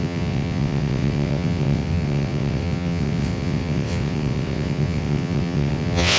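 Steady low purring of a cat being stroked, close to the microphone. Near the end a brief loud sound cuts in, and a voice begins.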